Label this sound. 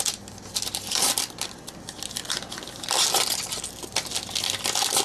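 foil wrapper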